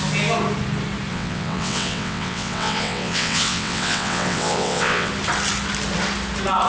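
Indistinct voices talking in the background over a steady hum, with a few light clicks.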